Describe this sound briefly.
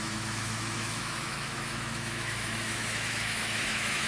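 A 5-inch gauge live-steam model Duchess class locomotive with two cylinders running along a riding track: a steam hiss and exhaust mixed with wheel and rail noise, under a low pulsing.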